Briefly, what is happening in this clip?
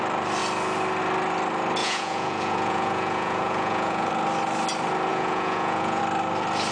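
Y81-130 hydraulic metal baling press running.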